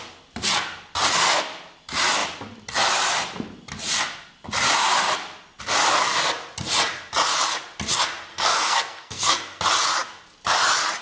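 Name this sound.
trowel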